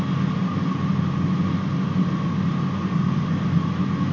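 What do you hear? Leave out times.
Steady background hum and hiss, a low hum with a fainter, higher steady tone above it, unchanging throughout with no distinct events.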